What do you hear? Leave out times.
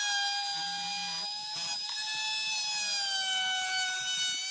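A power tool's electric motor whining steadily.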